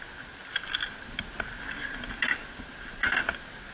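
A few short crunches and scuffs of boots on loose gravel: a small one about a second in, a louder one near the middle and a quick cluster a little past three seconds.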